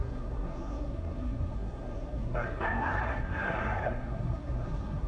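A rooster crowing once, about two and a half seconds in, a single call of about a second and a half that falls away at the end, over a faint steady low background.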